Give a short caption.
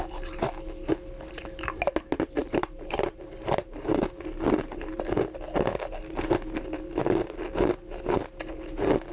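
Frozen ice rings being bitten and chewed close to the microphone.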